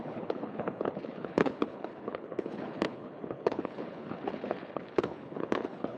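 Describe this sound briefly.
Many fireworks and firecrackers going off: a continuous, irregular run of bangs and crackling pops.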